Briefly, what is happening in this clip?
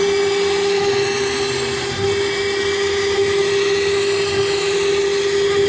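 CNC router spindle running with a steady high whine while its tool works a sheet of glass.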